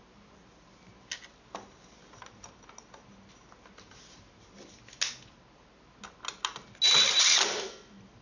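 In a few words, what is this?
power drill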